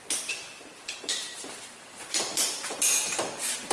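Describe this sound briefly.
Whiteboard duster wiping across a whiteboard in many quick, uneven rubbing strokes.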